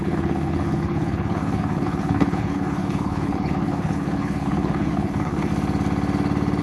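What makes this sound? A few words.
boat engine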